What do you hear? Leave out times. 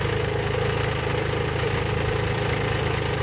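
Mini tractor's diesel engine running steadily at low speed as the tractor creeps forward.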